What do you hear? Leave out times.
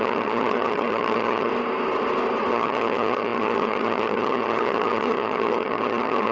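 Bathroom exhaust fan running steadily: an even, unchanging whir of moving air with a steady hum in it.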